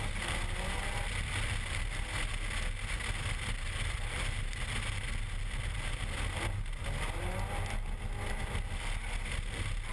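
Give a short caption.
Wind buffeting a car-mounted microphone over the turbocharged 3S-GTE four-cylinder engine of a Toyota RAV4, its revs rising and falling several times as it drives through slush.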